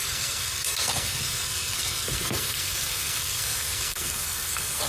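Steady frying sizzle from sliced onions and carrots cooking in a pan. About a second in there are two sharp metal clicks from tongs against the pot, and a short ringing knock about two and a half seconds in as the glass lid is set on the pot.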